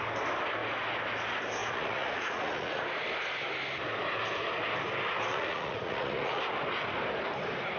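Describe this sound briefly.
Loud, steady jet noise from Blue Angels Boeing F/A-18 Hornets, twin-engine jet fighters, flying overhead.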